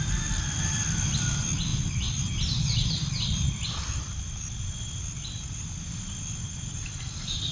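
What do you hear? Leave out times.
Rice-paddy ambience: steady high-pitched insect trilling throughout.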